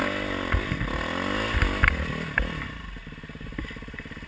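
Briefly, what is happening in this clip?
Dirt bike engine revving hard and shifting through the revs as it is ridden over rough sand, with rattling and knocks from the bike.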